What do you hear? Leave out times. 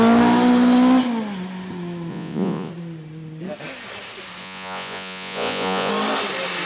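Ford Escort Mk2 rally car's engine at full stage pace, revving hard, its note repeatedly climbing and dropping with gear changes.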